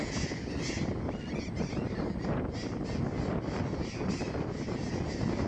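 A flock of burrowing parrots calling harshly at their nest cliff, many calls overlapping, longer calls at first and shorter separate ones later. Under them runs a steady low rush of wind on the microphone.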